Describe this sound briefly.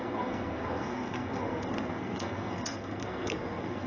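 Close-up eating sounds: a few sharp clicks and crunches as she bites and chews a chicken leg piece.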